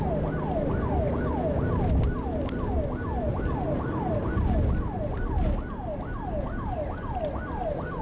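Police car siren on a fast yelp, its pitch sweeping about two to three times a second without a break, heard from inside the patrol car's cabin over the low hum of the car on the move.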